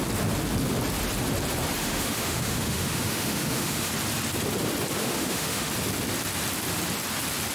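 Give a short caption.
Steady rain hiss with several low rolls of thunder.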